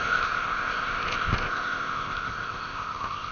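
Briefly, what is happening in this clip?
Ported two-stroke half-breed motorized-bicycle engine without a reed valve, running while riding.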